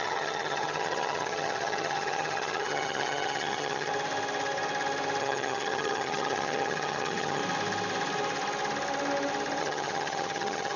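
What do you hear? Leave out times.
A steady mechanical whirring and rattling that holds an even level throughout.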